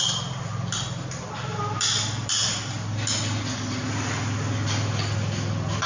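A metal spoon clinking and scraping against a plate: about six sharp clinks, the loudest two close together about halfway through, over a steady low hum.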